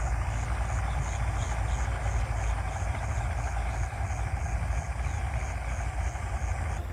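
Open-field ambience: a steady low wind rumble on the microphone under a high-pitched insect chirping evenly at about three pulses a second. The chirping and the background hiss drop away about six and a half seconds in.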